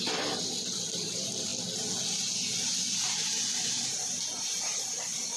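Pieces of pointed gourd sizzling in hot oil in a kadai, a steady hiss, stirred with a wooden spatula in the second half.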